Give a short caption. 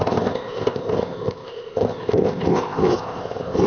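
Several small two-stroke motocross bikes running at once, their throttles blipped again and again so that overlapping engine pitches rise and fall.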